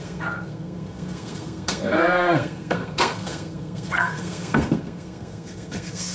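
A dog whining in one drawn-out cry that rises and falls in pitch about one and a half seconds in, with a few short yips around it. A sharp clink of dishes about four and a half seconds in, over a steady hum.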